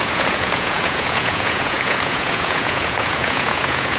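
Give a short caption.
Steady rain falling on a surface, an even patter with scattered sharper drops.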